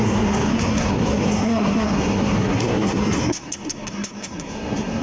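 Steady machine hum with a strong low drone that cuts off abruptly about three and a half seconds in. A fainter steady noise with light high ticks remains after it.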